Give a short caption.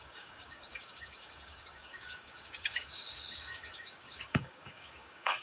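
Rural outdoor ambience.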